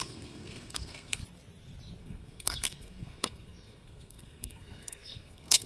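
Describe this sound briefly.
Fried crab shells crunching and cracking as they are pulled apart by hand and chewed: a string of sharp, irregular cracks and clicks.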